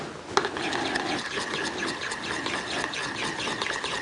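Metal spoon stirring soy sauce into mayonnaise in a bowl: a rapid, even run of scraping and light clinks against the bowl, starting about half a second in.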